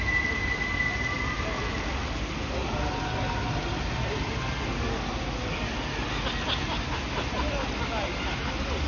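Outdoor city ambience: a steady low rumble of distant traffic, with faint voices of people nearby, heard more in the second half.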